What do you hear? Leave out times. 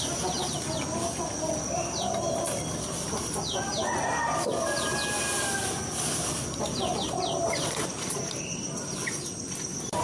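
Rural yard ambience: chickens clucking, with many short high chirps over a steady high-pitched whine. A few sharp clicks stand out.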